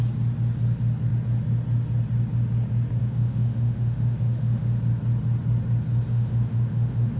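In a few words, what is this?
hum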